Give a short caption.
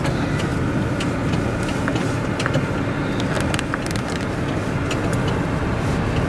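A car driving slowly on town streets, heard from inside the cabin.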